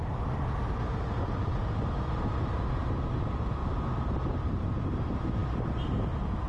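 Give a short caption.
Motorcycle riding through city traffic: a steady low rumble of engine and road noise.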